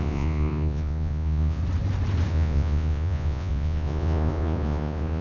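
Loud, deep earthquake rumble shaking a rock cave, as the cave begins to collapse; the rumble eases off near the end.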